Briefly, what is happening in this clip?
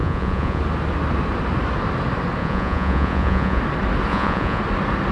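A car driving on a town road.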